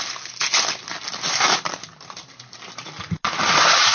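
Foil wrapper of a Topps Series 1 baseball card jumbo pack being torn open and crinkled by hand: several short rustles, then a longer crinkle about three and a half seconds in.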